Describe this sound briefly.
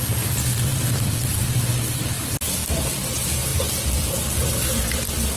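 Pufferfish pieces sizzling in a hot wok in oil and dark sauce while a metal ladle stirs them.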